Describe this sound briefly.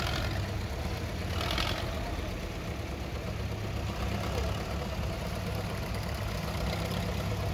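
Several vintage farm tractor engines running at low revs as a slow line of tractors passes close by: a steady, continuous engine rumble.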